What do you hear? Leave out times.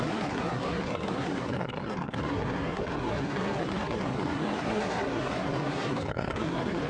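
Car driving at freeway speed: a loud, steady rush of wind and road noise on the camera's microphone.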